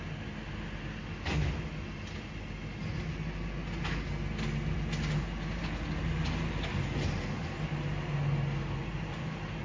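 Rear-loader garbage truck running with a steady low hum, with one loud clank about one and a half seconds in and scattered knocks and clicks as a large wheeled bulk bin is rolled up and hooked onto the bin lifter.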